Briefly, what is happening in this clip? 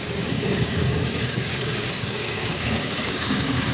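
O-gauge electric model train running steadily around tubular three-rail tinplate track, its loudness rising and falling a little as the cars pass close by.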